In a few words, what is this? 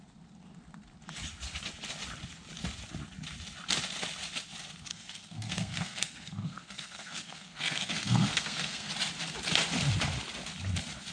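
leaf litter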